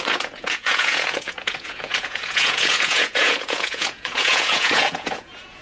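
Gold paper wrapping crinkling and tearing as it is ripped open by hand, with sharp clicks here and there. It dies down near the end.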